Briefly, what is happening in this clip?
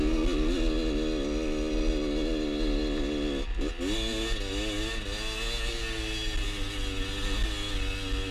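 Small trail motorcycle's engine running under the rider.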